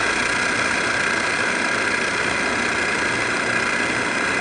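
Vitamix food processor running steadily at full speed, its blade chopping raw chicken and aromatics down into a ground-meat mixture, with a constant high motor whine over the churning of the meat.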